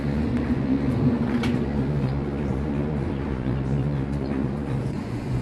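Steady low drone of a passing vehicle engine in city ambience, its tone sliding slightly down in pitch and fading after about two seconds, over a constant low background hum.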